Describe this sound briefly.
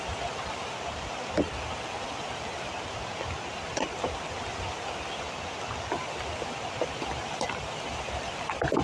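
Steady rain hiss, with irregular sharp taps of raindrops striking close to the microphone.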